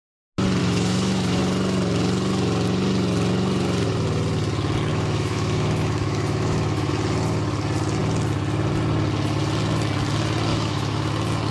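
Monster truck engine running hard and steadily as the truck paddles across a lake on its giant tires, with the tires churning up water. It starts abruptly about half a second in, and its note drops a little about four seconds later.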